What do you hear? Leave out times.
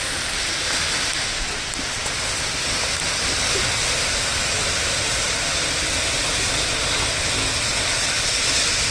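Model train running on layout track.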